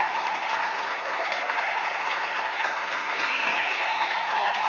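Audience applauding steadily, with drawn-out cheering calls rising and falling above the clapping.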